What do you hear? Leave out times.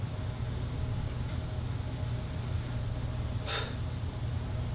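A steady low rumble runs throughout.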